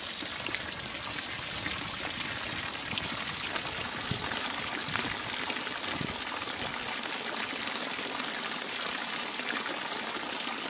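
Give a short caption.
Stone fountain's thin water jets splashing steadily into its pool.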